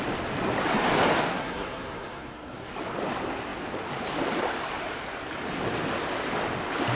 Soundscapes > Nature
Sea.Water.Wave.gull
Sea records with gull Recorded that sound by myself with Recorder H1 Essential